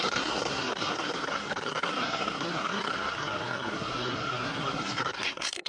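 Motorcycle riding along, with a steady rush of wind and engine noise on the bike-mounted camera. Near the end there are a few sharp knocks as the bike goes down.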